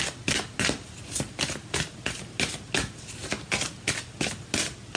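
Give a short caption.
A deck of Romance Angels oracle cards being shuffled by hand.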